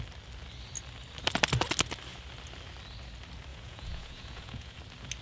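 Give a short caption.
Steady rain pattering throughout.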